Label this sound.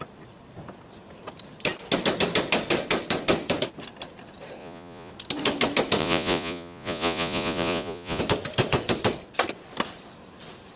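hammer on steel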